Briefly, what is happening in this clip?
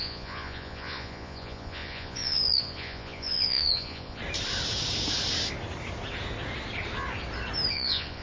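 Oriental magpie-robin singing.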